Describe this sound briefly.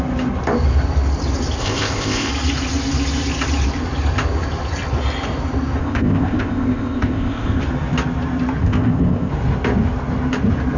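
Steady hum of a Metro-North M7 railcar restroom.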